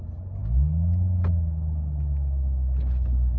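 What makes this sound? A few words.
car engine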